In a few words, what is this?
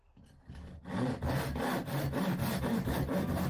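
hand saw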